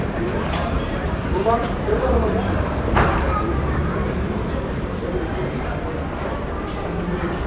Berlin, Kotti, Bodegga di Gelato - Bodegga di Gelato, friday night coffee break
29.05.2009 short coffee break in front of the bodegga, noise of a balcony party on the 1st floor in background.